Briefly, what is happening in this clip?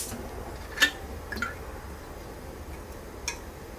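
Oil being poured from a bottle into a nonstick frying pan.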